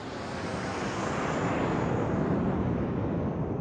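A broad rushing noise that swells over the first second or so, holds, and starts to fade near the end, with a faint high tone slowly falling in pitch, heard in a film scene's playback audio.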